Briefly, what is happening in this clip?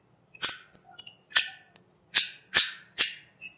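Close-miked wet chewing and lip-smacking while eating rice with chicken curry by hand.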